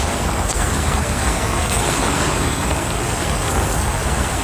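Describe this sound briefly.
Wind-stirred harbour water washing against shoreline rocks: a steady even wash with a few faint scattered splashes, over a low rumble of wind.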